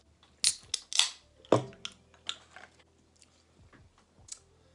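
Soda being drunk from aluminium cans: a handful of short, sharp gulps, sips and breaths between quiet gaps.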